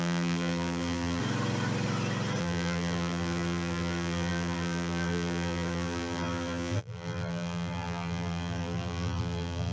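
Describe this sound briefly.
Kohler KT725 V-twin engine of a Cub Cadet riding mower running at a steady speed.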